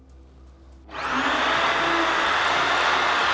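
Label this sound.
electric drill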